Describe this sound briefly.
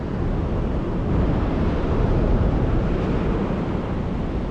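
Ocean surf breaking steadily on a sandy beach, in slow swells, mixed with wind rumbling on the microphone.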